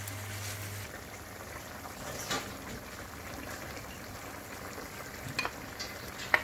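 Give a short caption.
Beef and prawns sizzling in a non-stick wok: a steady frying hiss.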